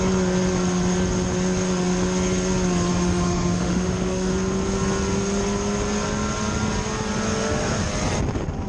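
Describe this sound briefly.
Four-cylinder engine of an IMCA Sport Compact dirt-track race car, heard from inside the cabin, running hard at high revs with its pitch slowly climbing.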